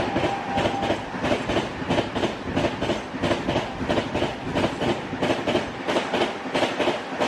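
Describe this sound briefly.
An Indian Railways express train passing through a station at full speed.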